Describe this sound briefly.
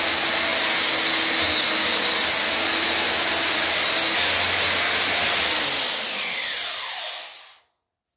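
Concrete floor being sanded by hand in quick, even rubbing strokes.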